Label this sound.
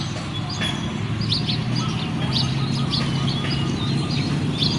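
birds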